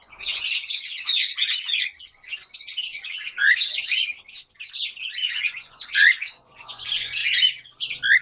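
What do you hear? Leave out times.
Parrots chirping and calling in a dense, nearly continuous chatter of short, rising high chirps.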